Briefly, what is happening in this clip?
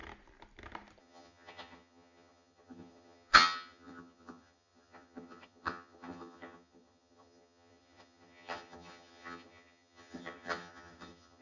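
Handling noise from an iMac G4's chrome neck arm and white plastic dome base being moved by hand: scattered clicks, rubs and light knocks, the arm having come open at its joint.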